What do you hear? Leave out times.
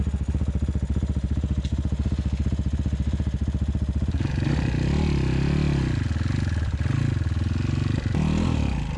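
Off-road dirt bike engine heard up close from the bike itself, revving up and down over and over as the rider works the throttle through a twisty trail.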